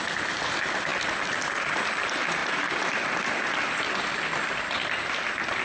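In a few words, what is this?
applause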